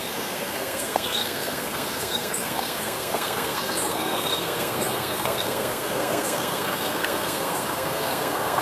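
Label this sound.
stream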